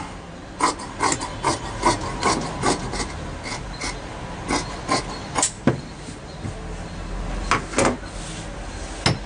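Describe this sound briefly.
Large steel tailor's shears cutting through tracksuit fabric on a cutting table.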